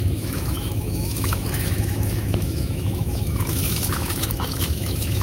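Hand-weeding in a flooded rice paddy: small splashes and sloshes of shallow water and the rustle of pulled weeds, over a low steady background rumble.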